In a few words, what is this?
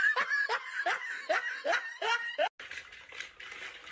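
laughter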